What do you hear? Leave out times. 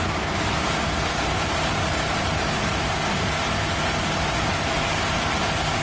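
2001 Nissan Maxima SE's V6 idling as the car creeps at low speed onto a trailer-mounted chassis dyno.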